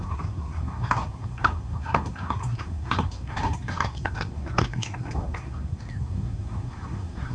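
Australian shepherd crunching dry kibble from a bowl: faint, irregular crunches about twice a second, thinning out near the end.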